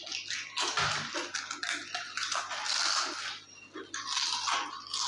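Lay's potato chips being bitten and chewed: irregular crisp crunching in quick clusters with short pauses between mouthfuls.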